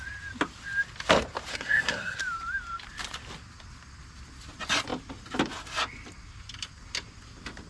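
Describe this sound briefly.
Scattered metallic clicks and knocks from hands and tools working inside a stripped car door, fitting the power window motor and regulator.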